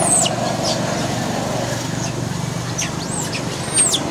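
Young long-tailed macaques squealing: short high-pitched calls that each rise and fall, a couple near the start and a cluster about three to four seconds in, over a steady low rumble of background noise.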